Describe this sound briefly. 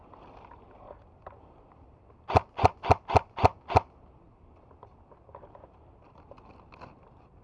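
Airsoft gun firing.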